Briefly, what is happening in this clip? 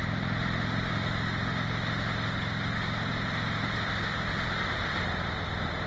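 Harley-Davidson Fat Bob's V-twin engine running under way at road speed, over a steady rush of wind and road noise.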